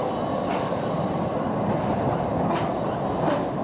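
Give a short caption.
Tram rolling past at close range: a loud, steady rumble of steel wheels on the rails, with scattered clicks and knocks.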